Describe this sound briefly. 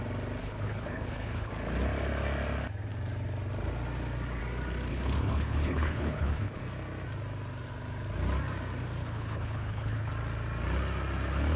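Yamaha 450 four-wheeler's single-cylinder engine running through a shallow creek, the throttle easing on and off several times, with water splashing around the wheels.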